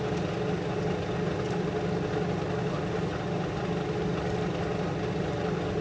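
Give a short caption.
Steady hum of a clean-room laminar-flow bench's blower fan.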